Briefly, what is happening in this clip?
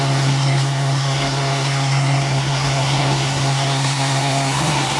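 International Harvester farm tractor's diesel engine running hard under full load while pulling a weight-transfer sled.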